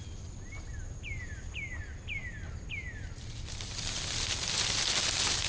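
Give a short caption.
Outdoor natural ambience.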